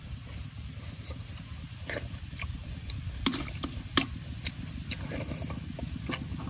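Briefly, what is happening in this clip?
A person eating from a metal wok with a metal spoon.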